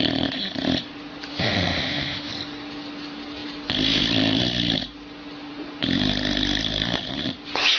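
Boxer dog snoring and grumbling in its sleep, in about six short bouts of roughly a second each with pauses between; the last ones near the end rise and fall in pitch like a whine.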